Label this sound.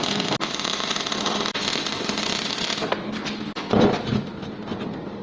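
metal scraping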